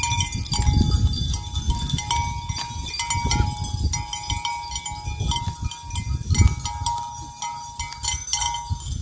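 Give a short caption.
A goat browsing a leafy shrub.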